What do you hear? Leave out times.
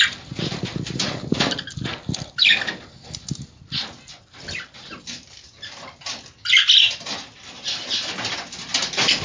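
Budgerigars eating millet from a plastic feed cup: irregular small clicks and taps of beaks husking seeds and knocking the cup, with a few louder bursts of wings flapping as birds shift on the perch.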